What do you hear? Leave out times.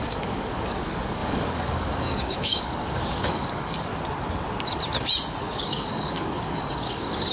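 Small songbird calling: four short clusters of three or four quick, high, falling chirps.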